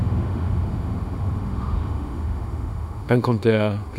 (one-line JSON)
{"title": "Berlin, Wedding, Prinzenallee", "date": "2011-03-27 16:50:00", "description": "Standing in front of some shops, describing them.", "latitude": "52.56", "longitude": "13.39", "altitude": "42", "timezone": "Europe/Berlin"}